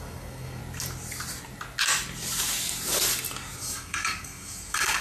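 Sparse computer keyboard keystrokes, single taps spaced a second or so apart, the loudest just over one and a half seconds in and a quick few together near the end, over a faint steady low hum.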